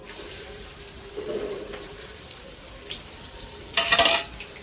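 Onion frying in hot oil in a pan: a steady sizzle that begins right at the start, with a brief, louder burst about four seconds in.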